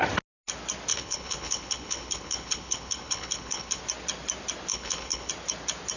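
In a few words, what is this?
clock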